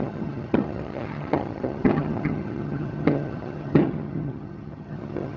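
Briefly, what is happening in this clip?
Fireworks exploding: about a dozen irregular pops and bangs, each ringing out briefly.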